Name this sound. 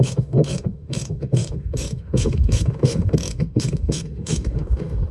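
screwdriver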